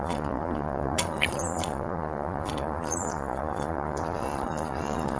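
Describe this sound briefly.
Small birds chirping now and then, high-pitched and faint, over a steady background hiss.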